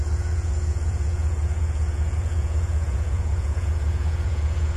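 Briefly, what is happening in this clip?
Diesel engine of an Amtrak P32AC-DM locomotive running steadily while stopped at a platform: a heavy, unbroken low drone with a steady hum over it.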